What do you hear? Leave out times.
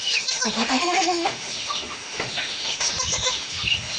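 Farm chickens clucking and peeping: a steady scatter of short, high, falling chirps.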